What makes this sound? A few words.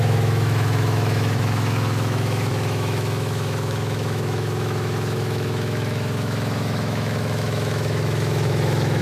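car engine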